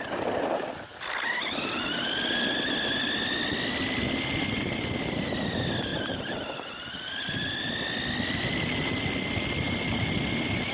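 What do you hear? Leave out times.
Electric motor and gear drive of a 1/10 RC monster truck whining as it drives.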